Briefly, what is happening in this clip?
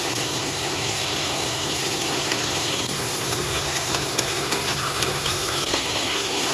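Pork liver slices and onions frying in hot oil in a pan, a steady sizzling hiss.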